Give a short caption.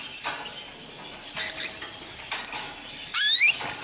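A flock of white canaries calling: scattered short high chirps and several loud rising, sweeping calls, with a brief knock now and then.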